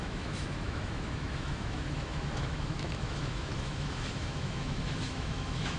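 Steady low rumble of a moving vehicle heard from inside the cabin.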